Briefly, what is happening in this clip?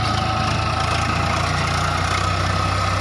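Swaraj 855 tractor's three-cylinder diesel engine running steadily under load while pulling a tine cultivator through dry soil.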